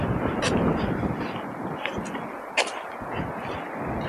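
Wind buffeting the camera microphone, an uneven rumbling gust noise with a couple of short clicks.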